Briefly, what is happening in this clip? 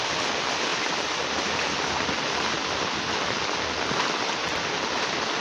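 Heavy rain pouring onto a flooded lane, a steady hiss of drops hitting standing water.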